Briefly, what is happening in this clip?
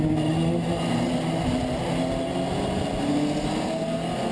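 Racing pickup truck's engine heard from inside the cab, running hard under acceleration, its pitch climbing and dropping back again and again with gear changes and braking.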